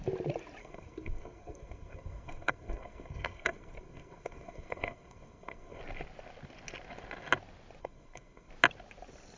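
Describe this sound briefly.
Underwater noise picked up by a camera on a speargun as the diver swims: scattered sharp clicks and knocks.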